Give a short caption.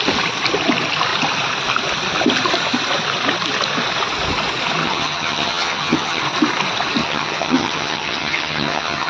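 Water running and trickling steadily, like irrigation water flowing through flooded terraced rice paddies, with small scattered ticks.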